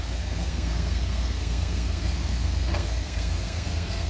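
ATI Max Duty T400 automatic transmission spinning on a transmission dyno, running steadily with a deep hum.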